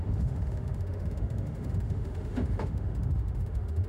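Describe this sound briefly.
Continuous low rumble aboard a charter fishing boat at sea.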